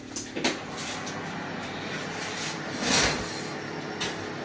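Oven door opened and a tray of baked brownie taken out. There is a light knock about half a second in and a louder knock about three seconds in, over a steady hum.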